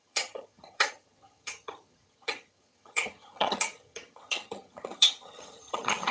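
A run of short, sharp clicks or taps, one every half-second or so at first, then coming faster and mixed with rustling in the second half.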